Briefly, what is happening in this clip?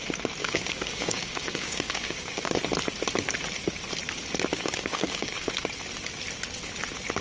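Rain falling steadily, with a soft hiss and many close, separate raindrops tapping irregularly on a surface, in denser clusters now and then.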